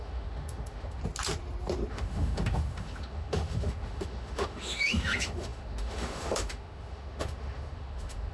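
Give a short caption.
Scattered light knocks and clicks of small plastic plant pots and a tray being handled, over a low steady rumble.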